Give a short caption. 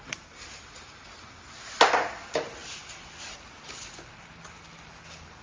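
A few light knocks and a short clatter of hard objects being handled.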